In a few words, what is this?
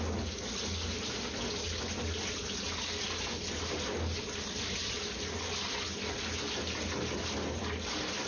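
water tap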